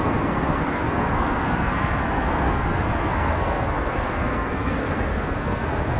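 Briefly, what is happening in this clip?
Road traffic: a steady wash of car tyre and engine noise.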